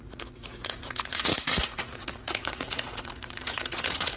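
Clear plastic card bag crinkling and rustling as hands open it and slide out a card in a rigid plastic toploader, in irregular crackles with the loudest rustle about one and a half seconds in.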